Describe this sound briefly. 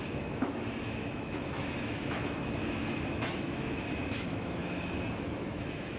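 Steady mechanical drone of an injection moulding machine running with its gantry take-out robot, a constant hum with a few short sharp clicks as the robot cycles.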